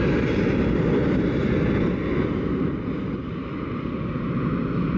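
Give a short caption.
Airbus A320-family jet airliner passing low on approach, its engines sounding with a whine that falls in pitch. After a cut comes a stretch of hiss.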